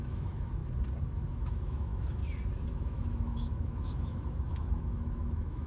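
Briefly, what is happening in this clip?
Car cabin noise while driving: a steady low rumble of engine and tyres on the road, heard from inside the car.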